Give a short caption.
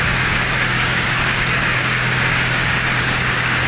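Steady in-flight cockpit noise of a Mooney M20E, heard through the intercom/radio audio feed: an even hiss with a low steady hum beneath, unchanging throughout.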